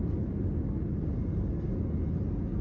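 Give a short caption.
Airbus A320-family airliner's jet engines heard from inside the cabin during takeoff.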